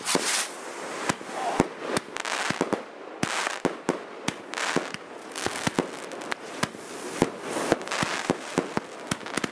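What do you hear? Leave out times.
Fireworks display: a dense, irregular series of sharp bangs from bursting rockets and aerial shells, with crackling and hissing between them.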